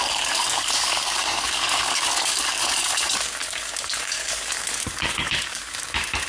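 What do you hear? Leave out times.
Eggs sizzling as they fry in a two-compartment non-stick egg pan.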